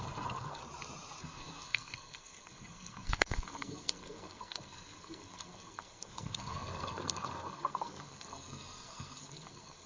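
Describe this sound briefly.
Underwater, a scuba diver's exhaled bubbles from the regulator.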